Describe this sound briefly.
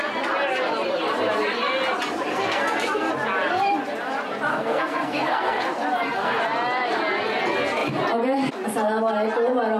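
Crowd chatter: many voices talking over one another at a steady level in a large room.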